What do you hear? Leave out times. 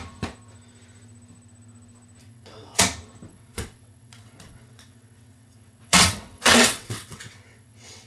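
Objects thrown at a running electric fan, hitting and clattering.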